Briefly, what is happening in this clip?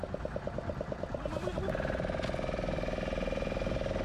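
Fishing boat's engine running steadily with a fast, even beat, under men's voices.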